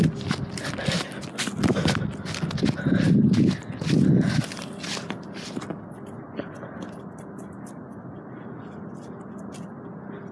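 Footsteps on grass and handling rustle of a handheld phone, with a sharp knock about one and a half seconds in and a few short voice sounds. From about five and a half seconds in only a faint steady outdoor hiss remains.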